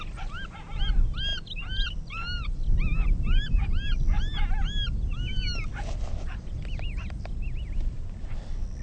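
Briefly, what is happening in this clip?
A chorus of coyote yips.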